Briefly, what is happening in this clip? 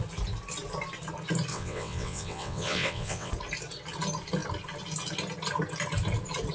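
Water running and splashing in the wash tub of a Midea twin-tub washing machine.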